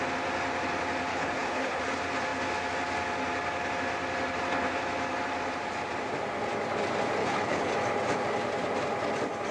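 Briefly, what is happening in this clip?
Diesel locomotive running along the line, heard from its own side walkway: a steady engine drone with several held whining tones over the rolling noise of the train.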